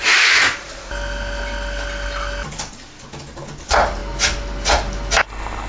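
Curtains pulled open with a brief swish, then a steady machine-like whine over a low hum for about a second and a half, followed by four short sharp swishing or clicking sounds.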